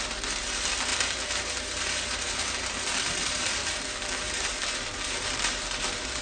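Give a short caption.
Harbor Freight 110-volt flux-core wire welder running a continuous arc while a steel bracket is welded to a steel butt hinge.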